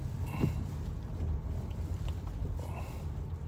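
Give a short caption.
Car cabin noise on a rough, muddy track.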